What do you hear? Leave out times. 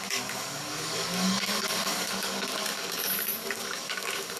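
Screwdriver working the motor-mounting screws inside a Preethi mixer grinder's plastic base: irregular small clicks and ticks with a few sharper knocks as the tool turns and taps against the screws and housing.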